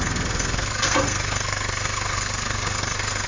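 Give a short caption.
Old JCB 3 backhoe loader's diesel engine running steadily at idle, with a few sharp metallic clanks.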